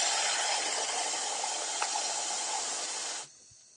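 Compressed-air blow gun hissing steadily at light pressure into a lawn mower carburetor's drain hole, purging leftover stale gasoline and water. The hiss cuts off suddenly about three and a half seconds in.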